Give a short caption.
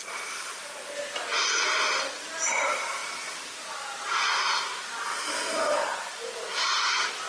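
A person breathing.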